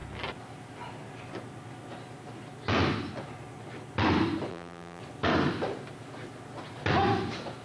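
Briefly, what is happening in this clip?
Kicks landing on a hanging heavy punching bag.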